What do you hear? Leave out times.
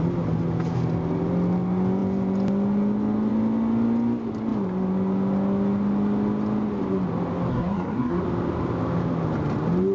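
Renault Clio III RS 197's 2.0-litre naturally aspirated four-cylinder engine heard from inside the cabin, pulling hard.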